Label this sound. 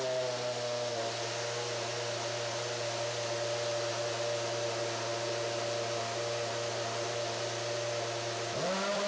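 race car engine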